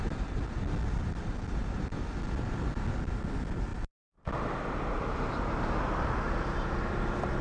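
Wind rushing over an action camera's microphone, with a Bajaj Pulsar NS200 motorcycle's engine and road noise, while riding at speed on a highway. The sound drops out completely for a moment about four seconds in, then carries on a little brighter.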